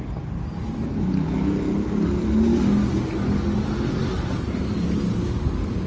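A car passing on the street, loudest about two and a half seconds in, over a steady low rumble of city traffic.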